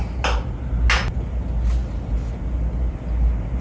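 Small knife shaving slivers off a bar of soap: three short, soft scrapes, the middle one the loudest, over a low steady hum.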